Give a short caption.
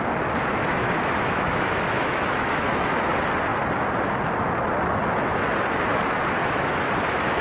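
Steady loud roar of a foot-launched powered hang glider in flight, heard on its onboard camera: engine and propeller noise mixed with rushing air, the higher hiss fading and returning a few times.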